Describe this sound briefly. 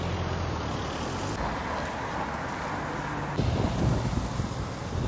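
Road traffic on a town street.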